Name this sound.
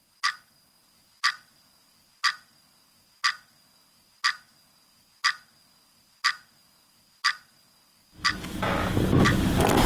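clock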